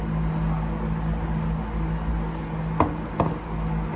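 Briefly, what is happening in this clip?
Sticky shampoo-and-baking-soda slime being squeezed and pulled between fingers: scattered short sticky clicks and pops.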